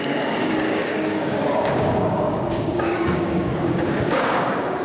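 Skateboard wheels rolling on a concrete floor, with a few board knocks, over the chatter of a crowd echoing in a large hall.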